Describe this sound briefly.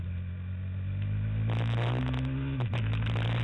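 Motorcycle engine heard onboard while lapping a track, held at high revs.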